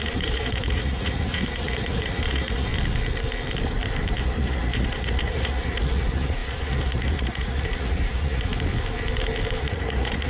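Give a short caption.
Wind rushing over the camera's microphone, with tyre noise from a road bicycle coasting downhill, its speed climbing. A steady, loud, rumbling noise with no breaks.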